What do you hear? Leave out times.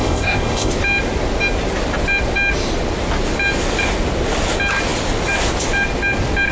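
XP Deus metal detector giving faint, short beeps at two pitches, repeating in quick pairs and runs throughout.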